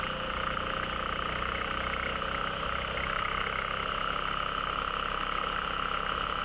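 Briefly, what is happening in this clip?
Can-Am Spyder's V-twin engine running on the move, its pitch rising and falling slowly as it speeds up and eases off through the bends, over a steady high rushing noise.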